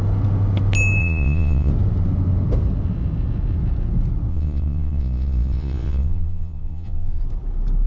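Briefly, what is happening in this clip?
The Fiat Seicento's 1108 cc four-cylinder petrol engine running steadily.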